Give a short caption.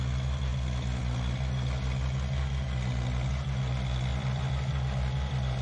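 Construction machine's diesel engine running steadily.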